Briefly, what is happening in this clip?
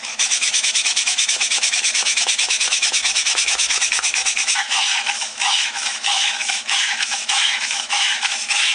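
Small wooden cylinder hand-sanded with 180-grit sandpaper.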